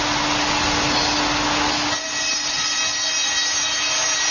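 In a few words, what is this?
saw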